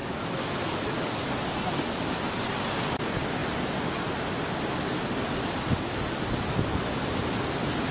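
Steady, even rush of ocean waves breaking and whitewater churning over a rocky reef point break.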